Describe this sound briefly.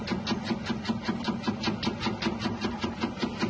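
Electric chip slicer running.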